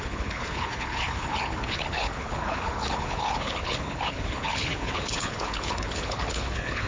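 Shar pei puppy and a second puppy play-fighting, with short, faint whines now and then. A sharp click comes about four and a half seconds in, over a steady low rumble on the microphone.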